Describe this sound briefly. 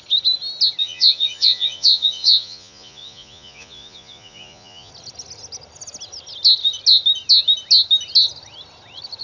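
Small songbirds singing.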